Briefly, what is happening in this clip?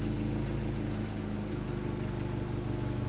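Forklift truck engine running steadily near idle while the forks lift on a strap.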